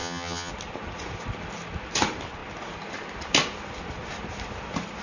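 Cardboard shipping box being torn open by hand: rustling and scraping of cardboard and tape, with two short, loud rips, a little over one and a half seconds in and again about a second later.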